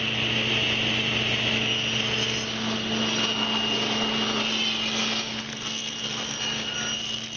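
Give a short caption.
Table saw running and cutting an angle in a thermally modified poplar board.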